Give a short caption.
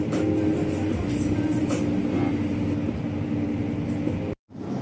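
Steady low hum and rumble of indoor room noise, like a ventilation or appliance hum.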